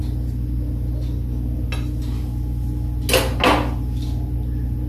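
Kitchen knife knocking twice in quick succession, a light clatter about three seconds in as it is lifted out of the cut cake and put down; a steady low hum runs underneath.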